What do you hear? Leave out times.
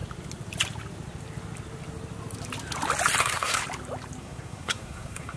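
Hands sloshing and splashing in shallow muddy water while feeling for fish.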